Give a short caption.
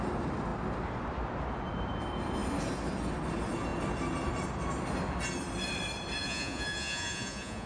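Union Pacific freight train's cars rolling past with a steady rumble and squealing wheels.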